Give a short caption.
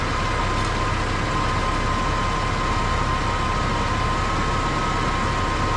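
Pickup truck's engine idling steadily: an even, unchanging drone with a low hum and a thin steady whine on top.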